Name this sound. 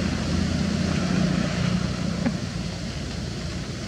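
engine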